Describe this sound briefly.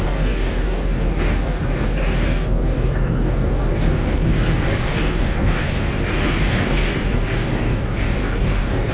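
MAN truck's diesel engine running steadily, heard from inside the cab, with tyre hiss from the wet road underneath.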